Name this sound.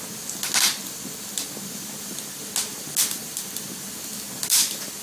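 log fire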